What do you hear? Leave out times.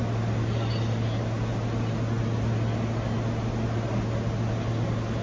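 Steady low hum over a noisy rumble.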